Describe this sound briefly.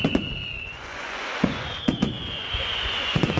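Fireworks display.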